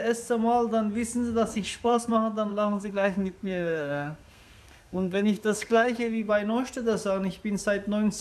neustadt bei coburg - gewerbegebiet
Produktion: Deutschlandradio Kultur/Norddeutscher Rundfunk 2009
18 August 2009, ~17:00